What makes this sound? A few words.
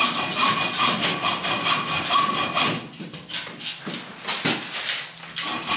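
hacksaw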